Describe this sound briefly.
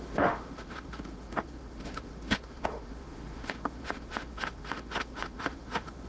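Chef's knife slicing radishes thin on a plastic cutting board.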